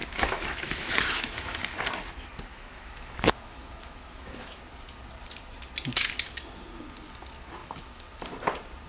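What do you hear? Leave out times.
Cardboard shipping box and plastic-wrapped retail box being handled and pulled about: crinkling, rustling and scraping with many sharp clicks.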